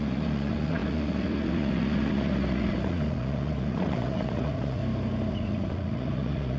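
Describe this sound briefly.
Bajaj NS200's single-cylinder engine under way, heard from the rider's seat, its pitch repeatedly rising and dropping in steps as the bike accelerates and changes gear.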